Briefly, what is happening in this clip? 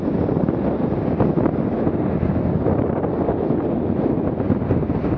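Wind buffeting the microphone over the steady rush of a small motorboat running at about ten knots through choppy water.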